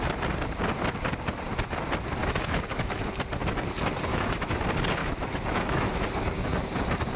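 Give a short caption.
Wind noise on the microphone over the steady running noise of a moving express passenger train.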